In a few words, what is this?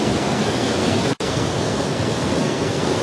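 water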